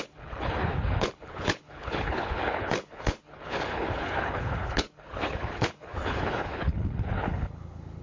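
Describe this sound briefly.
Gunshots fired at a bulletproof glass test panel.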